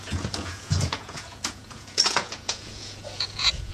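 Doberman puppy scuffling on a bed: sheets rustling, paws scratching and a few soft thumps at irregular moments.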